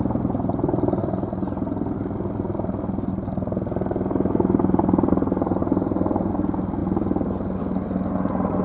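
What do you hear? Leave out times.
Aircraft engine droning overhead, growing louder and softer as it moves across the sky.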